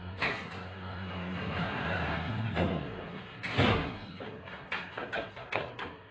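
A metal apartment door being opened and then shut with a bang about three and a half seconds in, followed by a quick run of footsteps on the stairs.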